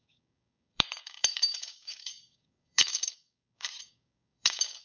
Sound effects > Other
Small Metal Object Falling
Small knife/metal object falling and scraping against concrete.
clang, clatter, dagger, knife, scrape, steel, sword